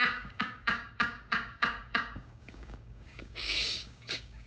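A woman's laughter tailing off: the voiced laugh gives way to breathy puffs, about three a second, which fade out after about two seconds. A single breathy exhale follows near the end.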